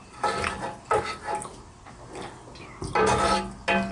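Eating at the table: short, scattered sounds of chewing and spoons on dishes, with a busier cluster near the end.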